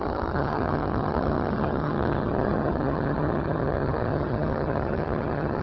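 Wind buffeting the phone's microphone, gusting harder with a deep rumble from about half a second in.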